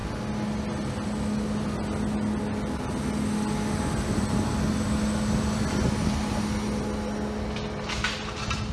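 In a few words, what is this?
truck engine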